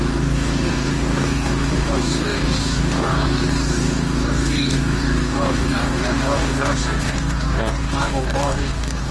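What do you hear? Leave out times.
A steady low engine drone running without change, with faint voices of people talking in the background.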